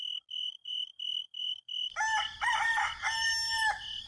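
A run of short high beeps, about three a second, then a rooster crowing from about halfway through: two short notes and a long held one.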